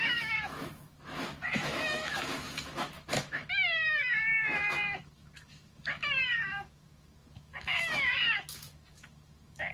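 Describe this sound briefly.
A domestic cat yowling over and over.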